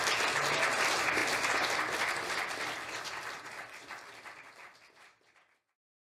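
Audience applauding: dense clapping that fades away from about three seconds in and is gone by about six seconds.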